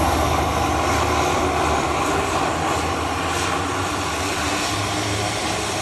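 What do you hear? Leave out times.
Garrett TPE331-10 turboprop engines of a Twin Commander starting up with five-blade MT propellers.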